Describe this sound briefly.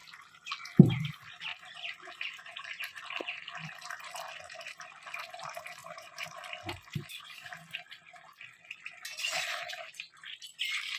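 Spiced turkey curry simmering in a pan, its gravy bubbling and popping in a dense, fine patter as the meat cooks through in water.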